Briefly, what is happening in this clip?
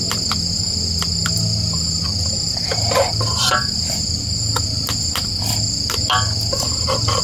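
Steady high-pitched insect chorus, with scattered clinks and scrapes of a spoon scooping rice in a metal pot and a plastic cup.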